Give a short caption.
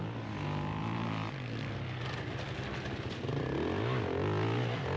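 Enduro dirt-bike engines revving, their pitch rising and falling again and again with the throttle, broken by two abrupt cuts between clips.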